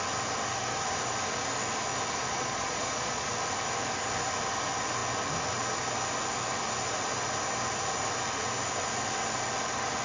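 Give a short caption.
Steady, unchanging machine running noise with hiss and a few held tones, the sound of an 8mm film projector running as the silent home movie is transferred.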